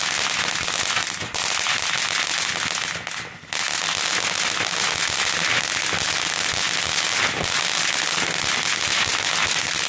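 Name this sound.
firework fountain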